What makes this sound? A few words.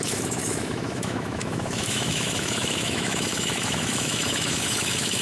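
small engine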